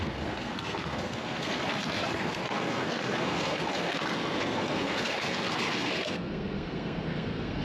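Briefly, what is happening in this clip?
Surf washing in over shallow rocks and sand.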